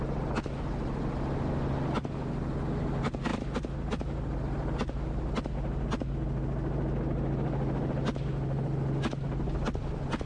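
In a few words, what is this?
gunshot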